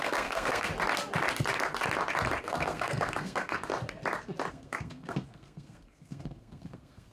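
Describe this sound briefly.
Audience applauding and cheering.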